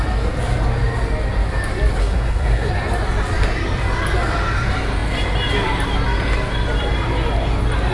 八里渡船頭, Bali Dist., New Taipei City - Holiday
Holiday at the seaside park, Various shops sound, Sound consoles
Binaural recordings, Sony PCM D50 +Soundman OKM II